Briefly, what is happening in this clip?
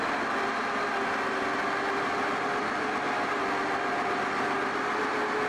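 Machinery running steadily: a loud, even drone with several steady humming tones and no breaks.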